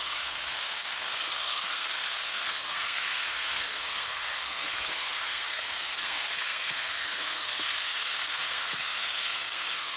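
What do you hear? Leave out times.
Chicken pieces coated in a spice paste sizzling in hot oil in a wok.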